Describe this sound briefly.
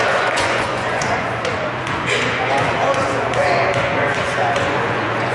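A basketball being dribbled and bouncing on a hardwood gym floor, with repeated short thuds, over players' and spectators' voices calling out, in a large echoing gym.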